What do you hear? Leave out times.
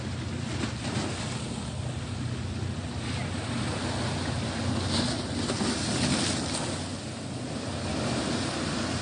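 Strong wind buffeting the microphone over choppy sea water washing against a concrete seawall.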